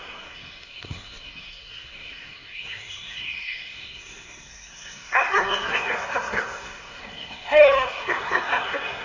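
Dog barking in two bouts, the first starting about five seconds in and a louder one about seven seconds in.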